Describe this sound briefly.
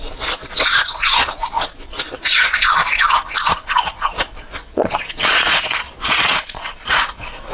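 Close-up biting and chewing of a slab of coloured frozen ice: continuous crisp crunching as the ice is ground between the teeth.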